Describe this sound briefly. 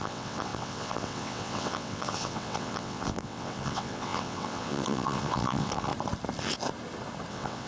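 Footsteps crunching on a gravel path, with irregular clicks and crackles from the handheld camera, over a steady outdoor hiss.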